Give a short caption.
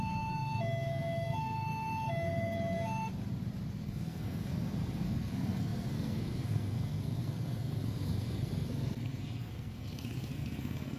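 Railway level-crossing warning alarm.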